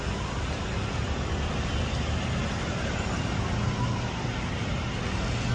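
Steady road-traffic noise: a continuous low rumble of city vehicles.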